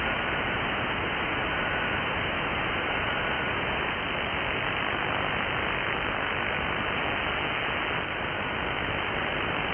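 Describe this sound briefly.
Steady receiver hiss from a 2 m (144 MHz) SSB WebSDR receiver, with no treble above the receiver's passband.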